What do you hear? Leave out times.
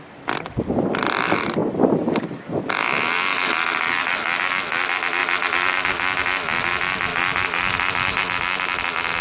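Clanford Clan 0.48 cc model diesel engine with a 7x4 nylon propeller being hand-flipped, giving scattered pops and a brief sputter.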